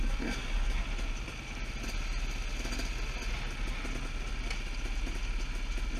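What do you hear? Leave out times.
Enduro motorcycles running: a Husaberg 450FE four-stroke single idling steadily close by, with other dirt bikes running further off.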